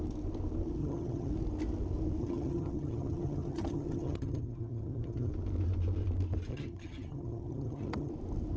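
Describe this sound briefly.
Steady low rumble of wind and tyre noise on a road bike's mounted camera microphone while riding at race speed in a pack, with scattered light clicks.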